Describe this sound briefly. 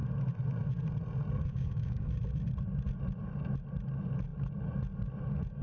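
Steady, loud rumble of wind and road noise picked up by a bicycle-mounted camera while riding along a paved street, unbroken throughout.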